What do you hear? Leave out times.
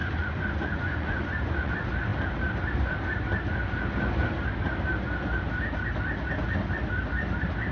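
Osaka Municipal Subway 25 series train running in a tunnel, heard from inside the car: a steady low rumble, with a high warbling squeal that wavers rapidly and continues throughout.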